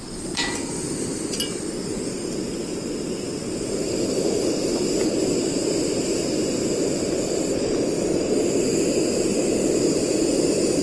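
Olicamp Xcelerator titanium gas stove burning on a screw-on fuel canister: the steady hiss of the burner under a pot of water, growing louder about three and a half seconds in. Two sharp clicks near the start.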